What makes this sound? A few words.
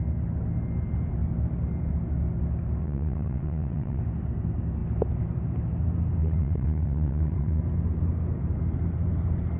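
engine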